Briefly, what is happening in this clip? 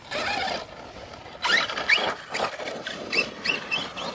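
ARRMA Outcast 4S electric RC truck driven in short bursts of throttle: its brushless motor gives a high whine that rises and falls in pitch, over the clatter and knocks of its tyres and chassis on rock and gravel.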